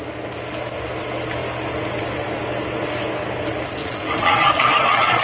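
Chopped shallot and garlic sweating in olive oil in a stainless steel pan, a steady sizzle over a low hum. About four seconds in, a wooden spoon starts stirring and scraping through the pan, and the sound gets louder and more clattery.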